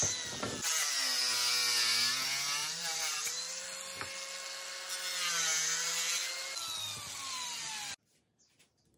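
Milwaukee angle grinder with a cut-off disc cutting into a wooden board, its motor pitch dipping and recovering under load. It then runs free and slows, and the sound cuts off abruptly about seven and a half seconds in.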